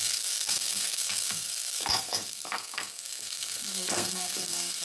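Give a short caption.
Sliced onions sizzling in hot oil in a stainless steel pot: a steady frying hiss.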